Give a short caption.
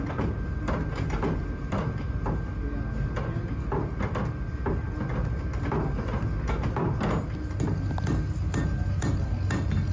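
Blacksmith's hand hammer striking red-hot iron bar stock on an anvil.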